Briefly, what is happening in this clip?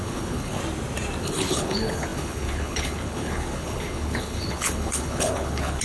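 A metal spoon clinking lightly against a ceramic bowl.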